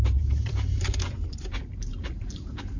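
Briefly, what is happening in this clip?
Close-up chewing of a sub sandwich with shredded lettuce: irregular wet crunching and smacking clicks, over a low steady rumble.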